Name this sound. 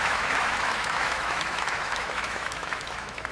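crowd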